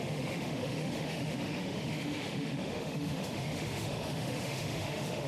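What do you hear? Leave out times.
Freight train hauled by a ČD Cargo class 742 diesel locomotive approaching.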